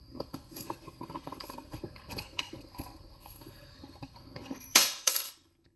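A homemade press fixture, a block of wood held down by bolts and nuts, being undone and lifted off a transmission rear housing: many small metallic clinks and knocks of nuts, washers and bolts against the wood and cast iron, then two short loud scrapes about four and a half seconds in.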